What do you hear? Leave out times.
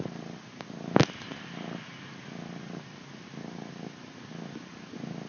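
Bengal kitten purring faintly and steadily while nursing on its blanket.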